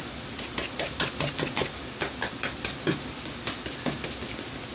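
Cushion-foundation puff patting against the skin and the compact: soft, irregular little taps, several a second.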